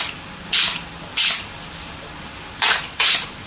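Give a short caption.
A hand swiping and dabbing across wet watercolour paper: seven short, crisp swishes at uneven intervals.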